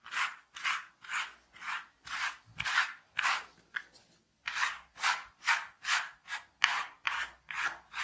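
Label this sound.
head scratching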